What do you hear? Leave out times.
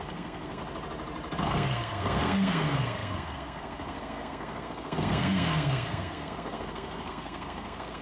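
2017 Yamaha YS125's 125 cc single-cylinder four-stroke engine idling steadily in neutral.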